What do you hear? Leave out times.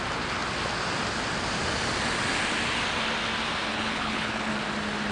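City traffic on wet roads mixed with steady rain hiss.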